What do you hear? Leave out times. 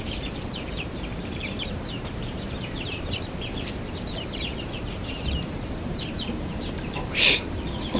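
Young Aseel chicks peeping, many short high cheeps one after another, over a steady low background noise.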